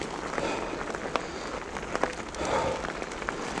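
Specialized enduro mountain bike rolling along a leaf-covered forest dirt track: steady tyre noise with scattered sharp clicks and rattles.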